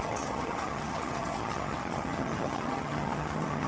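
Steady background hiss, even and unbroken, with no speech.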